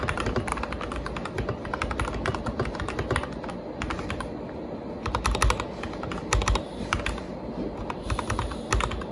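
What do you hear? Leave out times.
Typing on a TM680 mechanical keyboard fitted with milky black switches and an Akko jelly black spacebar: a steady, dense run of key clacks, with a few louder strokes scattered through.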